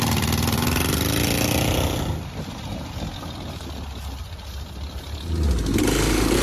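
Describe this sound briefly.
1971 Honda Scrambler 350's air-cooled parallel-twin engine running as the motorcycle is ridden, its note rising and falling several times with the throttle.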